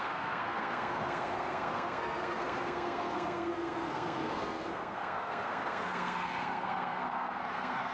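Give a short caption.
Steady road traffic: heavy lorries and cars passing below, a continuous wash of tyre and engine noise that swells and eases a little as each vehicle goes by.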